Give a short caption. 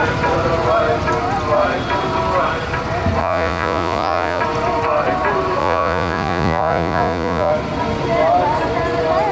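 People's voices going on throughout over a vehicle engine running steadily, with a few steady held tones beneath.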